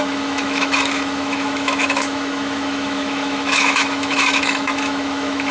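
Clear plastic RC car body shell rustling and crackling in short, irregular bursts as it is handled and turned while being marked, over a steady low hum.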